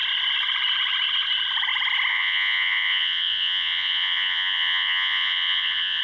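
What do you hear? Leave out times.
Dense chorus of frogs calling without a break.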